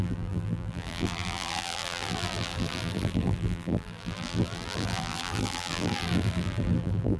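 Two-line sport kite whooshing through the air in about three fast passes, each a swelling rush with a buzzing tone that rises and falls as it sweeps by. Wind buffets the microphone underneath.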